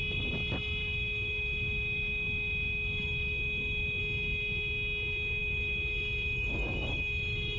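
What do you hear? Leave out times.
Wind buffeting the microphone and road noise from riding a Sur-Ron electric dirt bike at speed.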